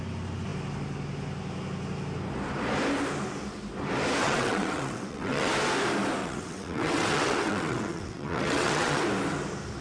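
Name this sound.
V8 engine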